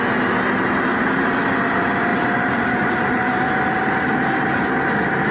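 Steady on-board road noise of a motor vehicle under way: wind rush and engine drone at a constant, loud level.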